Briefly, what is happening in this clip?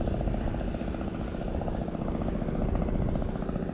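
A steady motor drone with a fast, even pulse and a few held tones, running without a break.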